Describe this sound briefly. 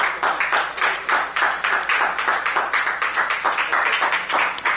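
Congregation applauding: many hands clapping quickly and steadily.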